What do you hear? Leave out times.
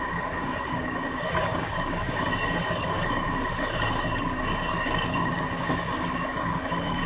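Vertical milling machine running.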